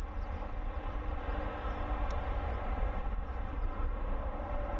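Gulfstream G550 business jet's twin Rolls-Royce BR710 turbofans at takeoff power as the jet climbs away after liftoff: a loud, steady, rumbling jet noise.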